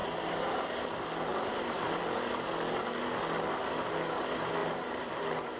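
Handheld electric immersion blender running steadily with a constant motor hum, its blade mixing cottage cheese in a plastic cup.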